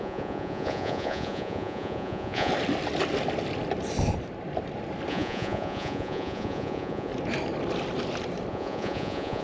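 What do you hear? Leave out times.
Steady rush of water from a dam spillway.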